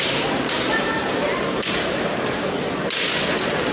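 Bamboo kendo swords (shinai) clacking sharply against each other four times at irregular intervals as two fencers spar at close range, in a reverberant hall.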